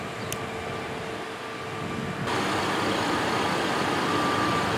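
Heavy vehicle engine idling steadily, getting louder about two seconds in. Near the end a vehicle's reversing alarm beeps once.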